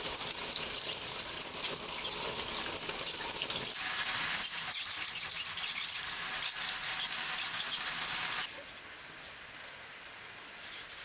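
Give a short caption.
Shower water pouring down from a pipe along the top of a bamboo shower stall.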